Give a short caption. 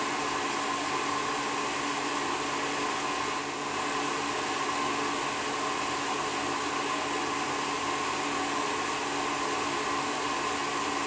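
Steady machine hum.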